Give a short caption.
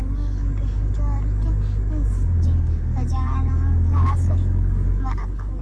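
Loud low rumble inside a moving car's cabin, swelling and easing several times, with a voice speaking over it.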